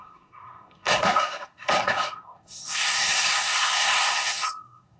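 Two sharp knocks about a second and a half and one and a half seconds in, then a whipped cream dispenser sprays cream with a steady hiss for about two seconds.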